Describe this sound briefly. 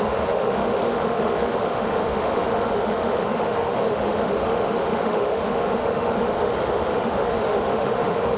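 Ex-JNR KiHa 30-series diesel railcar standing still with its engine idling: a steady mechanical hum and whine under a constant rush of noise.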